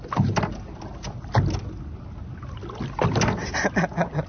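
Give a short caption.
Water lapping against a small boat's hull.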